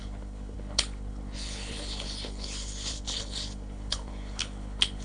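Close-miked eating of curried chicken by hand: soft chewing with a few sharp mouth clicks and smacks, and a rasping, rubbing stretch in the middle as the meat is torn and chewed.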